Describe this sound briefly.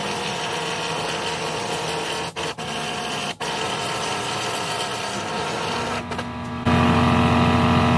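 Air impact wrench running in long stretches on the tie rod end nut of a heavy-truck steering arm.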